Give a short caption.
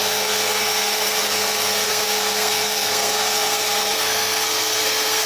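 Corded electric drill switched on and running steadily, spinning a kite-string spool clamped in its chuck to wind string onto it: a constant motor whir with a high fan hiss.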